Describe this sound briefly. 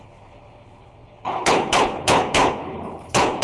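A shot timer's start beep.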